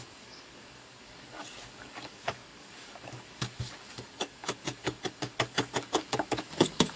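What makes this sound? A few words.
scraper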